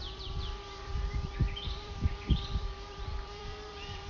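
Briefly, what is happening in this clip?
DJI Mavic Air drone's propellers buzzing in flight.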